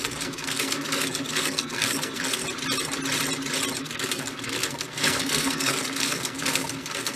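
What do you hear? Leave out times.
Cobbler's outsole stitching machine running, a rapid even clatter over a steady hum as it stitches a new leather sole onto a shoe.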